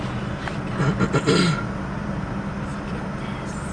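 Steady low hum of a vehicle engine, with a brief voice heard about a second in.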